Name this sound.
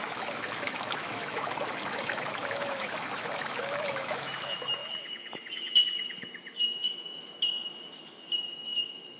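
insect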